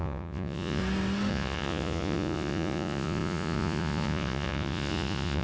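Motor vehicle engine running with a steady hum. Its pitch dips briefly about one and a half seconds in, then climbs slightly, and the hum stops about four seconds in.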